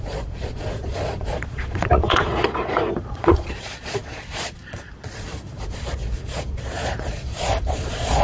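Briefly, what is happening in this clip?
A pencil sketching on a large drawing pad: faint, irregular scratchy strokes across the paper.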